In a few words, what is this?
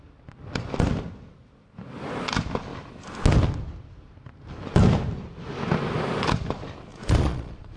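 fireworks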